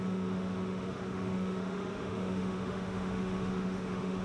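Outrigger boat's engine running at a steady speed, a constant hum that holds one pitch, with water rushing and splashing against the hull and bamboo outriggers.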